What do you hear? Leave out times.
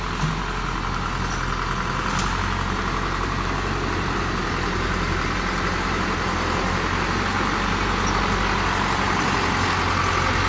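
A Thaco dump truck's diesel engine runs at low speed as the truck creeps along, giving a steady low drone.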